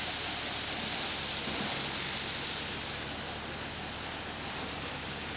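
Tractor-driven paddy thresher running steadily: a loud, even rushing noise from the spinning threshing drum and fans, over the low steady hum of the tractor engine driving it.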